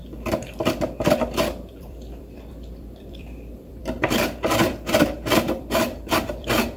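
Carrot being broken into small chunks by hand over a wooden board: short snapping and scraping sounds, a few faint ones at first, then a quick regular run of about four a second from about three and a half seconds in.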